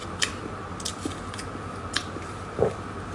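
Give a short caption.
Close-up eating of a soft filled crepe roll: moist bites and chewing with frequent small mouth clicks and lip smacks, over a steady faint hum.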